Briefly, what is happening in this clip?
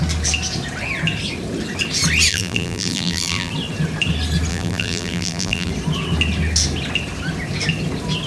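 Several birds chirping and squawking in quick, overlapping short calls.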